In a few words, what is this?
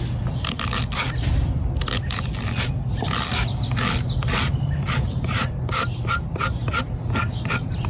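wood carving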